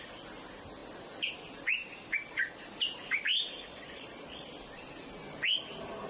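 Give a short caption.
Common bulbul calling in irregular clusters of short, sharp, quick notes, over a steady high buzz of insects.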